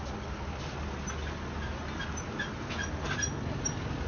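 Street background noise: a steady low rumble with faint short high-pitched chirps and a few light clicks.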